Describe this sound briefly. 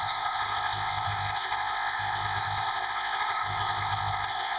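Belarus 510 tractor's diesel engine running under load while driving a wheat thresher, with the thresher's drum and blower making a loud, steady hum. Underneath is a low throb that pulses unevenly.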